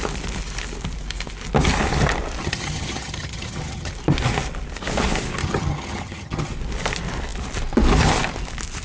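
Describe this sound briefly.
Dyed gym chalk squeezed and crushed by hand in a tray: steady crumbly, powdery crunching.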